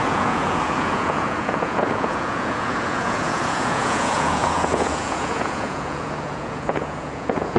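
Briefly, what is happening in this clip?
Fireworks display: aerial shells bursting one after another with bangs and crackle.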